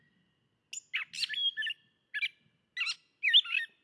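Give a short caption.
Gray catbird singing.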